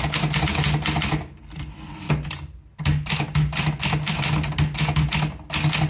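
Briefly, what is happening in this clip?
Gracia De Luxe manual typewriter: a few scattered clicks as the paper is fed in.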